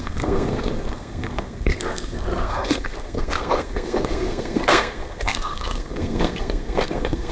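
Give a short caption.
Close-miked mouth sounds of a man chewing puri soaked in mutton curry: irregular wet clicks and smacks.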